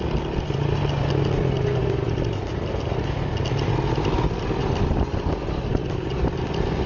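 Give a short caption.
Motorcycle engine running as it is ridden at low speed through traffic, its note shifting a little with the throttle.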